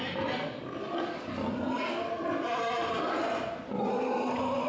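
Pigs grunting loudly and continuously.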